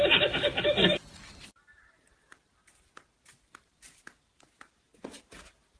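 Voices with chuckling that cut off abruptly a little over half a second in, followed by near silence with a few scattered faint clicks.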